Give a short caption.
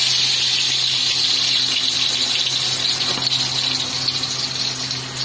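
Hot oil sizzling steadily in a wok as tilapia deep-fries, over a low steady hum.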